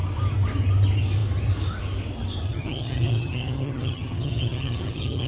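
Several birds chirping and twittering in short scattered calls over a low steady rumble.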